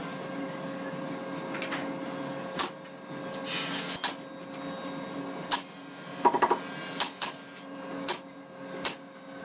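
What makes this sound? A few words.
nail gun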